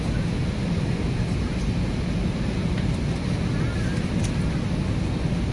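Airbus A320neo cabin noise on final approach: a steady low rumble of the engines and rushing air.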